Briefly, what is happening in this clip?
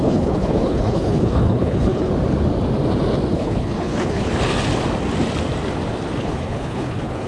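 Surf washing over a rocky shore with wind buffeting the microphone.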